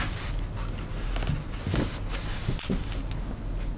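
Small clicks and rubbing from eyeglass parts handled in the fingers as a plastic temple tip is fitted back onto a metal temple arm, with one sharp click near three seconds in.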